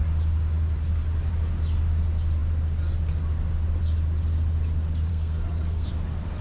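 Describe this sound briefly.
Small birds chirping in many short, high notes over a steady low rumble from the street and moving microphone.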